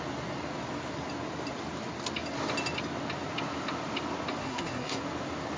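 Inside a heavy truck's cab: the Volvo VNL 670's diesel engine and drivetrain running as a steady drone under load, with road noise. A run of light clicks comes in about two seconds in and stops around five seconds.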